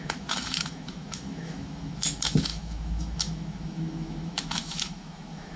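Plastic pieces of a stickerless 3x3 speedcube clicking and clacking as the middle slice is flicked through M prime turns with the ring finger: a run of short, sharp clicks, the loudest a little over two seconds in.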